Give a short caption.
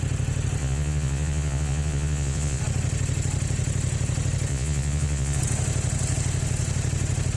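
Yamaha MT-07's 689 cc parallel-twin engine and exhaust, running loud and steady with its pitch holding level and no revving up or down.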